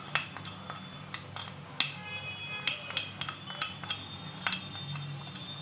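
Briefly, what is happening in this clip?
Small glass bowls clinking and tapping against a large glass mixing bowl as dry spices are tipped out of them: a string of sharp glass clinks.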